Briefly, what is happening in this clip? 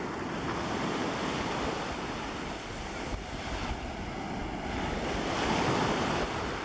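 Sea waves breaking and washing on the shore, a steady rushing surf with wind on the microphone.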